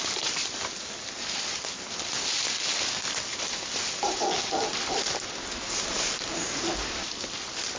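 Footsteps and rustling through dry leaf litter and undergrowth on a jungle trail, an irregular run of crackles and swishes. A short pitched call sounds about four and a half seconds in.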